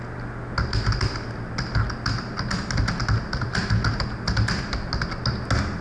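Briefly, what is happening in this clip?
Typing on a computer keyboard.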